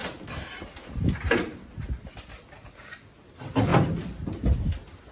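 Irregular clunks and scrapes of an angle grinder being set down and handled on a car's bare steel floor pan, with the grinder not running. The loudest knocks come about a second in and again around three and a half to four and a half seconds in.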